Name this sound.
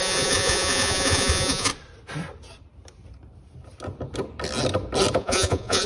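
drill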